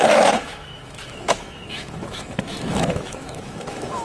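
Surfskate's 65 mm urethane wheels rushing over pavement in a brief loud burst at the start, then a single sharp click about one and a half seconds in and a softer rolling swell around three seconds.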